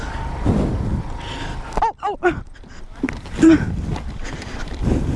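Suzuki Van Van 125 motorcycle's single-cylinder engine running as the bike slides on a slippery muddy lane and goes down on its side into the undergrowth. The rider gives short cries about two seconds in and again near the middle, with brush and knocks from the fall.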